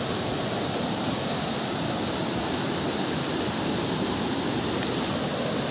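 Steady rush of a fast-flowing, swollen muddy river in spate, running over rapids.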